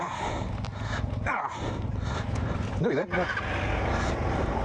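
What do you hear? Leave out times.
Single-cylinder dual-sport motorcycle engine running at low revs through a slow descent over logs and the bike's drop.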